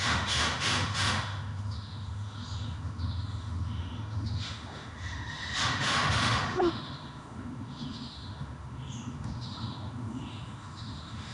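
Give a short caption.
Small birds chirping on and off over a low steady hum.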